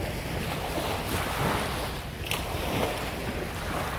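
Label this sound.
waves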